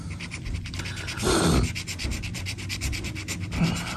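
A thin tool scratching the coating off a scratch-off lottery ticket in quick, repeated strokes, with a brief louder burst about one and a half seconds in.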